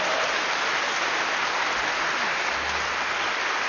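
Audience applauding, a steady dense clapping.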